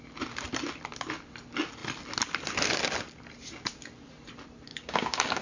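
Crunching of a Doritos tortilla chip being bitten and chewed: a run of irregular crackles and clicks, with a denser, louder burst about halfway through.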